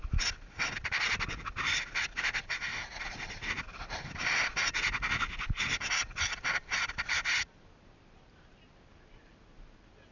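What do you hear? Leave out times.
Close rubbing and scraping against the camera and microphone, with many small knocks and crackles.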